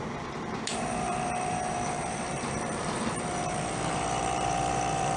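Small electric air pump switched on with a click about a second in, then running with a steady hum. It is in pressure mode, pumping air into a capped carboy to push the liquid across in a racking transfer.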